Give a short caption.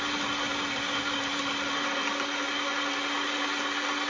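Electric meat grinder running steadily while grinding raw meat, its motor giving a constant even hum.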